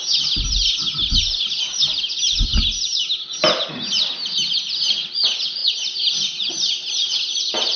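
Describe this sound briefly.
A brood of baby chicks peeping constantly, many short falling cheeps overlapping into one dense chorus.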